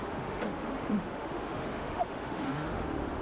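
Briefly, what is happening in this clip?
River water rushing steadily through a fast, foamy riffle, a constant wash of running water.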